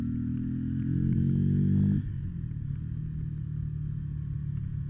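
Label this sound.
motorcycle engine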